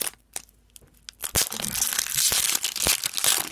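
Foil wrapper of an O-Pee-Chee Platinum hockey card pack being picked at with a few sharp crinkles. About one and a half seconds in, it is torn open with a long stretch of loud tearing and crinkling.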